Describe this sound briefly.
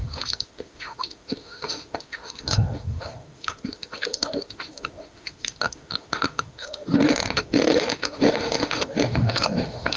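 Close-miked ASMR crunching: hard, brittle pieces bitten off and chewed, a rapid run of sharp crunches with short pauses between bites.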